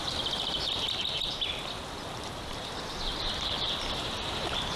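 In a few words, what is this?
bird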